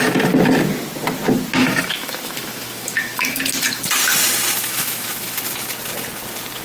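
Kitchen tongs knocking a few times against a saucepan of hot water, then water splashing and dripping about three seconds in as a GPS unit is lifted out of the pot.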